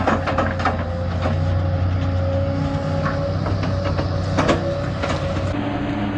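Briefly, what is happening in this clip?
Heavy hydraulic excavators' diesel engines running under load, with repeated knocks and cracks as tree stumps and roots are torn out and shaken.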